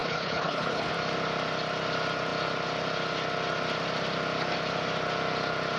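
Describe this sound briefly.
Engine of a mobile pine straw baler running steadily.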